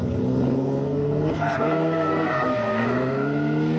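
Nissan 240SX (S14) drift car's engine revving hard while the car slides sideways, with tires skidding on the asphalt. The engine pitch climbs, drops sharply about one and a half seconds in, then climbs again.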